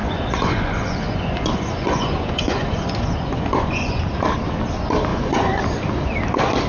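Irregular sharp taps and knocks from tennis play on an outdoor hard court, roughly one or two a second and uneven in loudness, over a faint steady hiss.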